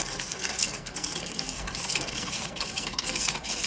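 Spoon stirring agar strands in water in a stainless steel pot, scraping the metal in repeated strokes, a few a second.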